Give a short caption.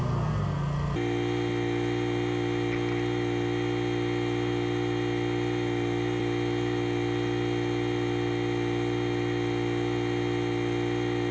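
Scag V-Ride 2 stand-on mower's engine running steadily while mowing grass, its pitch shifting slightly with load.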